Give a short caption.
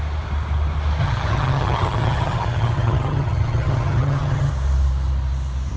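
Road traffic passing by.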